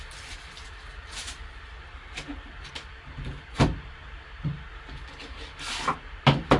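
A sealed trading-card box, a tin in a cardboard sleeve, being handled and turned with gloved hands: scattered bumps and scrapes of cardboard. The loudest knock comes about halfway, with two more close together near the end, over a low steady hum.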